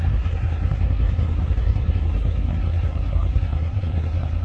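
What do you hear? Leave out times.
Motorcycle engine running steadily at low speed, heard from the rider's seat.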